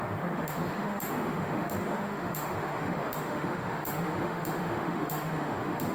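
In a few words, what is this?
computer mouse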